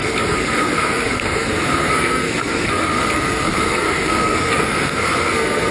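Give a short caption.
Desert-racing trophy truck running at speed: a steady engine drone with a constant high whine, mixed with heavy wind rush on the hood-mounted camera's microphone.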